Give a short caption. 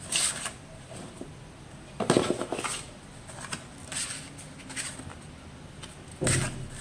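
Paper manuals and leaflets rustling and crinkling as they are pulled out of a cardboard camera box, with the box flaps knocked and scraped now and then. The crinkles and taps come irregularly, with a few louder rustles.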